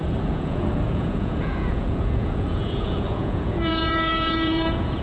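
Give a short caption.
Indian Railways WAP-4 electric locomotive approaching with a steady rumble.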